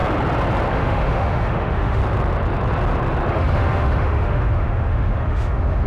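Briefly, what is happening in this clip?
Airbus A330 jet engines at high power as the airliner rolls down the runway.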